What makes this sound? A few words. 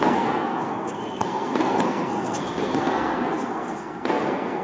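tennis ball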